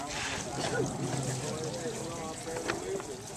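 Background voices of several people talking, with no clear words, and a sharp click at the start and another about two and a half seconds in.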